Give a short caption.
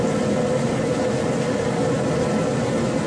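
Steady rushing noise of a propane burner under a large aluminum crawfish-boil pot of boiling water.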